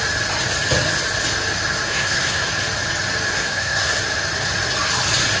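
Sliced vegetables sizzling and steaming in a stainless-steel pot on the hob: a steady watery hiss, with a thin steady high whine over it that stops near the end.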